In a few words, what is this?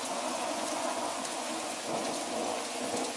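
thunderstorm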